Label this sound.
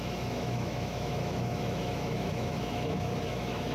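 table saw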